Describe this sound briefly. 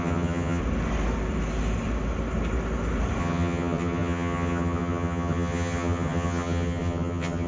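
A road vehicle's engine running and its road noise heard from inside the cabin while driving in city traffic: a steady low rumble whose engine note shifts in pitch as the speed changes, with occasional rattles and clicks.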